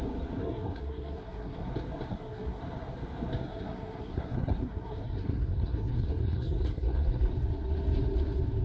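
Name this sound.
train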